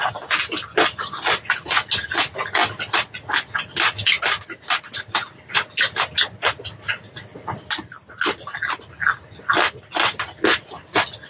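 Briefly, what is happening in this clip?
Crunching and chewing of crispy deep-fried pork head skin (crackling).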